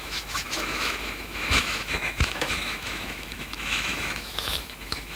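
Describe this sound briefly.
Soft rustling of hair and clothing rubbing on a clip-on collar microphone as fingers are run through long curled hair.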